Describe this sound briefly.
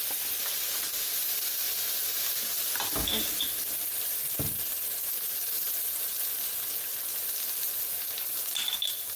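A sauce-dipped corn tortilla frying in hot oil in a skillet, with a steady sizzle.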